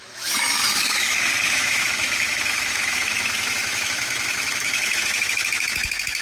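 Hole saw in a Rogue Fabrication tube notcher, driven by a power drill, cutting a notch into a metal tube. The drill spins up about half a second in and the saw cuts steadily, with a rapid fluttering chatter in the last couple of seconds.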